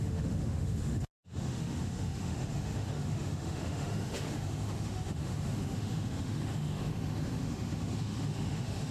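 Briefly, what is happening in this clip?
Inside a moving passenger bus: a loud, steady low rumble of engine and road noise.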